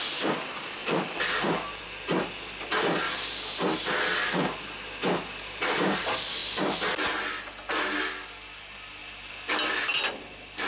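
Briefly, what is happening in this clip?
Narrow-gauge steam tank locomotive 1047 moving slowly.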